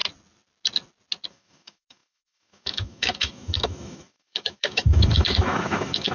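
Keystrokes on a computer keyboard typing a short phrase: a few scattered taps at first, then quicker runs of keys from about three seconds in. A low rumble joins the typing about five seconds in.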